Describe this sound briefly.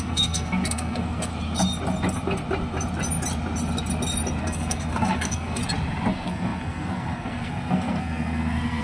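Diesel engine of a Hyundai 215 crawler excavator running steadily as its bucket pushes through brush and small trees, with branches cracking and snapping.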